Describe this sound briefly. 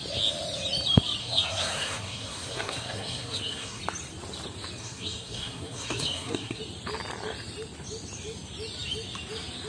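Birds chirping steadily in the background, with several sharp clicks.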